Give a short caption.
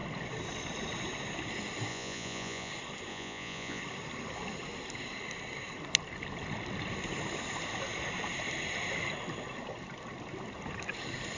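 Underwater recording of a scuba diver's regulator breathing.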